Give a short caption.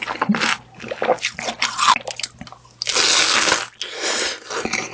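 Close-miked eating of crispy grilled daechang (beef large intestine): repeated crunching bites and chewing, in uneven clusters with a few louder stretches of crunching.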